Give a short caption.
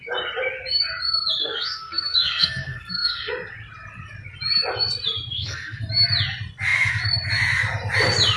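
Small songbirds chirping busily, with many short, repeated chirps and hooked calls that overlap one another.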